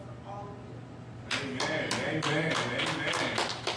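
Hand clapping in a quick, even rhythm of about five claps a second, starting about one and a half seconds in, with a voice talking over it.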